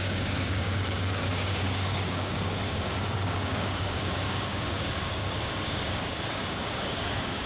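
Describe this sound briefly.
Steady drone of a Cessna Grand Caravan's PT6A turboprop engine and propeller, heard inside the cabin in flight.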